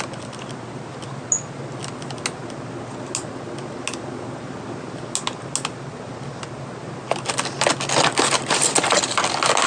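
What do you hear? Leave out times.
Packaging of a nail kit handled by hand: plastic wrap and paper rustling and crinkling, with many small clicks and taps as items are lifted out of the box.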